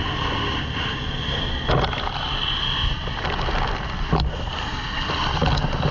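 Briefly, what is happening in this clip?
Fire hose spraying water into a burning corrugated-iron house.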